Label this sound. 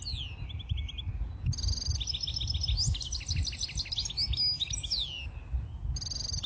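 goldfinch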